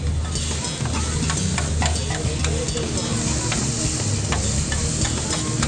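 Strips of meat and chopped green vegetables sizzling on a flat steel griddle, with metal spatulas scraping and clicking against the plate as they are stirred. The sizzle grows stronger about half a second in, over a steady low hum.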